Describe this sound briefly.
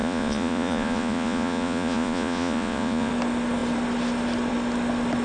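A machine fan running steadily: a constant hum over an even rush of air. A few faint ticks come from a screwdriver prying at a plastic headlight housing.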